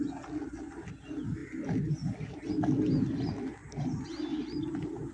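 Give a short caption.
Water buffalo tearing and chewing grass while grazing.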